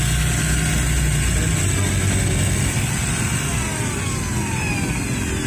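Bosch GBM 350 electric drill running with no load after its worn spindle bushing was replaced with one made from a bearing, running steadily. Its pitch falls in the last couple of seconds as it slows.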